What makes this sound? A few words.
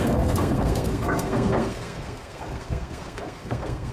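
noise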